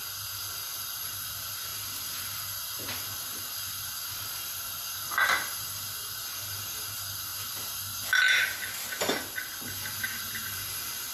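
Beaten egg and oil frying in a non-stick frying pan, a faint steady sizzle, with a few short sharp clinks and knocks of the pan, the loudest about eight seconds in.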